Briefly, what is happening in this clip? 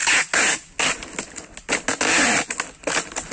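Empty plastic water bottles crinkling and knocking as they are pressed together and bound with cellotape.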